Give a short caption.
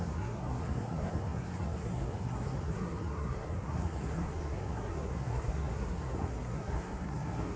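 Steady road and wind noise inside the cabin of a Tesla electric car cruising on the motorway at about 135 km/h: a deep, even rumble of tyres on asphalt, with no engine note.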